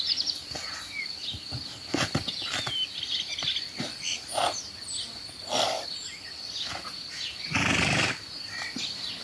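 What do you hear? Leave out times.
Horse rolling in sand: soft scattered scrapes and thuds of its body on the ground, broken by a few short loud snorts.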